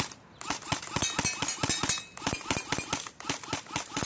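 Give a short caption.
Swiss Arms SIG 552 airsoft rifle fired in semi-auto.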